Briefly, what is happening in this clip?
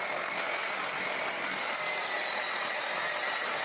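Electric hand sander with a round pad running against a cement floor surface, a steady motor whine over grinding noise.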